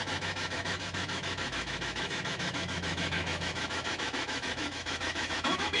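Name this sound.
spirit box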